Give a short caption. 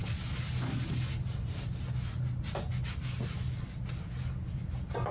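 Gloved hand scrubbing the cylinder-deck gasket surface of a 1988 Club Car DS engine, wet with carb cleaner, a dry rubbing sound, cleaning off the old head gasket ready for a new one.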